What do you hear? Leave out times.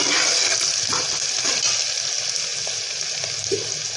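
Onions frying in oil in a pan with a steady sizzle, as they go from red to brown.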